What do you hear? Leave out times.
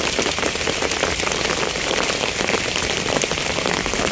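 Steady rain falling: an even hiss of rain with many small individual drop taps mixed through it, holding at the same level throughout.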